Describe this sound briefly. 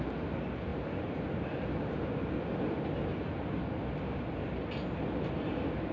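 Inside a moving Hong Kong MTR metro car: the steady rumble of the train running along the track.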